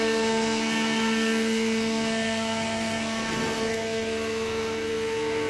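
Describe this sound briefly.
Hydraulic baler's power unit running: the electric motor and pump give a steady, pitched mechanical hum that holds at an even level throughout.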